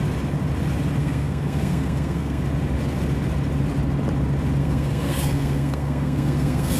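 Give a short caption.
A vehicle's engine droning steadily with road noise while driving at an even speed.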